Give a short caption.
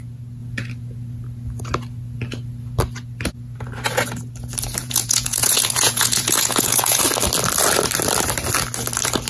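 A few faint clicks of trading cards being handled.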